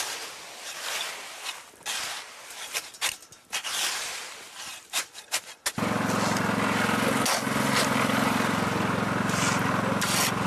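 A rake scraping and dragging through wet gravelly concrete in irregular strokes with small knocks. About five and a half seconds in, a concrete mixer's motor takes over, running with a steady hum, and cuts off suddenly near the end, giving way to short rubbing strokes of a straightedge across the fresh concrete.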